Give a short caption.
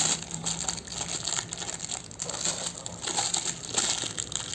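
Clear plastic packaging bags crinkling and rustling in the hands as they are handled and opened, in irregular bursts.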